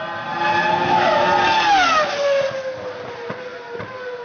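Race car passing at speed: the engine note builds, is loudest about two seconds in, then drops in pitch as the car goes by and settles into a weaker steady drone.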